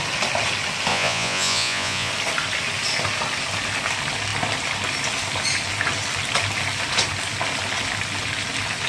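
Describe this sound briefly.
Whole small salay-salay fish frying in a pan of hot oil: a steady sizzle with scattered crackles and pops, mixed with a lidded pot of vegetables at a rolling boil.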